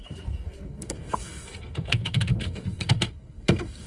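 A run of irregular sharp clicks and knocks over a low rumble, starting about a second in, with the loudest knock near the end.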